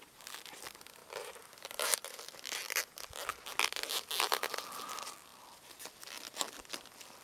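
Plastic snack wrapper crinkling and crackling as it is handled and opened by hand, in irregular bursts that are busiest in the middle.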